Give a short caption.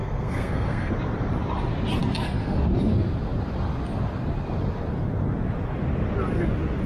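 Beach ambience: a steady rush of surf and wind noise.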